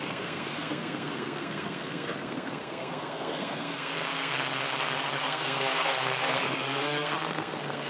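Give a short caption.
Align M480L multicopter's electric motors and propellers buzzing in flight.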